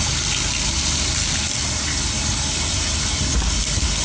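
Water poured from a plastic bottle over a person's head to rinse her hair, running off and splattering onto the grass in a steady hiss, with a low rumble underneath.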